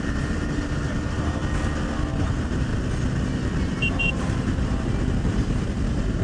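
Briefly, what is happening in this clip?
Motorcycle ridden at steady speed, the engine note buried in heavy wind and road rumble on the rider's microphone.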